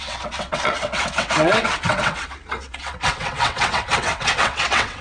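A knife sawing back and forth through a raw artichoke, a quick run of rasping strokes, several a second, as the tough leaves and stem are cut away.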